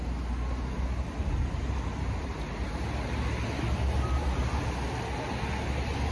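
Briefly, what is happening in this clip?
Outdoor street noise.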